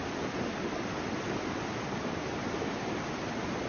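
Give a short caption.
Steady, even rushing-water noise, like a waterfall or continuous surf, with no rise and fall of separate waves.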